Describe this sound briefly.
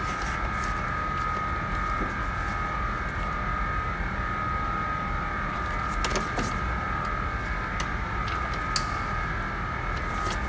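Scattered light clicks and clacks of hands working parts into the engine bay while the cooling fan control module is refitted, over a steady hum held at one pitch.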